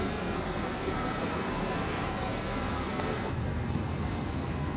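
Steady rumble and rushing noise aboard a river cruise ship under way: the ship's engine hum with water along the hull. About three and a half seconds in the hiss drops and the low hum grows stronger.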